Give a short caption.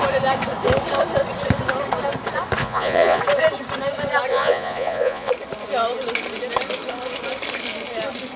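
Indistinct chatter of several young voices outdoors, overlapping, with frequent sharp knocks and clicks scattered throughout.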